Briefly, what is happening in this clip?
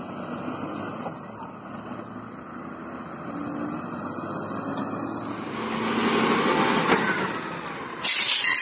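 Diesel engine of an SDLG wheel loader running while it loads material.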